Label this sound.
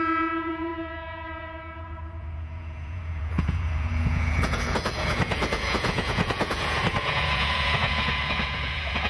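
train horn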